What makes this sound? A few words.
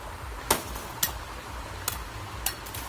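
bamboo knocks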